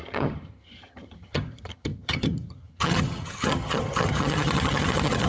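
A power wrench on a long socket extension takes a master cylinder mounting nut off the brake booster. A few knocks and clicks come first as the socket goes on, then, about three seconds in, the wrench runs in a fast, loud rattle for about three seconds.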